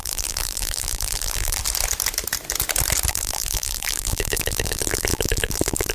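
Fingers quickly tapping and clicking the keys of a low-profile white wireless keyboard held right up to the microphone, a dense, continuous patter of small clicks.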